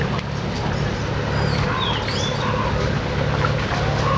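A boat's engine runs with a steady low hum. Short high animal calls rise and fall over it about two seconds in and again near the end.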